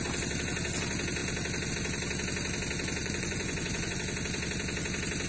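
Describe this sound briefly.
An engine idling steadily.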